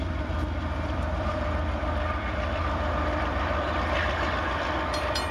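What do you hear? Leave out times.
Union Pacific coal train rolling past, its loaded hopper cars rattling and clicking over the rails.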